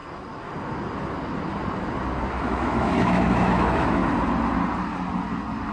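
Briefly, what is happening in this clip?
A road vehicle passing.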